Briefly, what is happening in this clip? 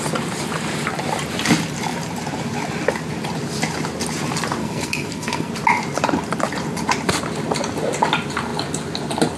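Terrier-mix dog eating canned wet food mixed with kibble: mushy chewing and biting.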